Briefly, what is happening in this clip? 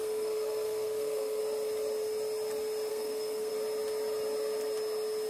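Vacuum cleaner running steadily with a constant motor whine while its hose nozzle sucks at cloth car-seat upholstery; the rush of air shifts as the nozzle moves over the fabric.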